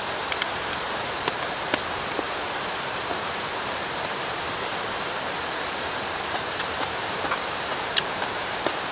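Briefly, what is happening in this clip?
Steady rushing hiss of drizzling rain and running water.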